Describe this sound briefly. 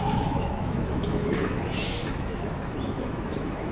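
Busy city street noise heard from a moving bicycle: a steady wash of traffic with snatches of passers-by's voices.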